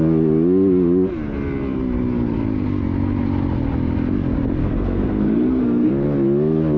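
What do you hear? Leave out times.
2023 Yamaha YZ450F's 450 cc four-stroke single-cylinder engine revving hard under load, heard on board. Its pitch climbs and falls back repeatedly, and the throttle is chopped sharply several times.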